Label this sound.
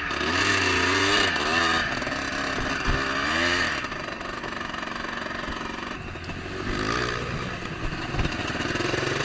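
motorcycle engine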